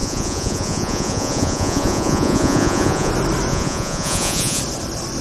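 Street traffic: a vehicle passing, its tyre and engine noise swelling to a peak about halfway through and easing off, over a steady high drone of insects.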